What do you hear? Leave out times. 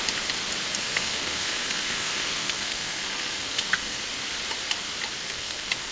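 A badger eating: irregular small, sharp crunching clicks over a steady hiss.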